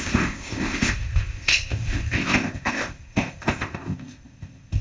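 Irregular clinks, clicks and knocks of hard objects being handled, as hand tools are picked up and sorted to open the welder's casing. It goes quiet for about a second near the end, then the clatter starts again.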